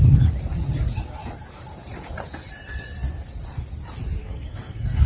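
Gray langurs close by making low, guttural grunts, loudest in the first second and again near the end, with a quieter stretch between.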